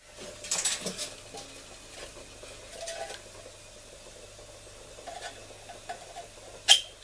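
Knife blade scraping and prying at the lid of a small metal tin whose ring pull has broken off: a few faint scrapes, with a sharp click near the end.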